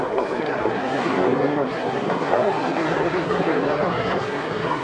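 Steady, loud mechanical rumbling noise with no break or change, of the kind made by a moving vehicle.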